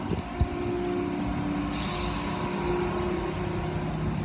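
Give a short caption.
Automatic tunnel car wash heard from inside the car: a steady hum of the wash machinery.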